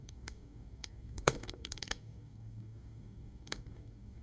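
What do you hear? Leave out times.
Handling noise from a handheld recording device: scattered light clicks and ticks.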